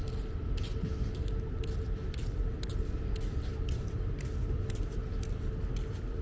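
Footsteps on a paved promenade, about two steps a second, over a steady low rumble and a faint constant hum.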